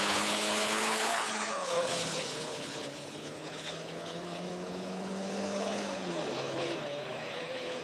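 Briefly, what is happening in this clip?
Fiat Seicento rally car's small four-cylinder engine held at high revs as the car passes.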